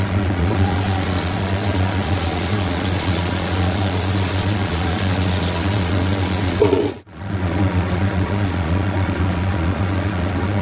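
Steady machine hum with a faint hiss over it; a short knock about six and a half seconds in, then the sound drops out for a moment and resumes unchanged.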